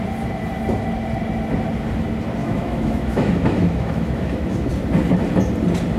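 JR Kyushu YC1 series hybrid diesel-electric railcar running out of a station, heard from the driver's cab. There is a steady hum from the drive. From about three seconds in the wheels clack over the points.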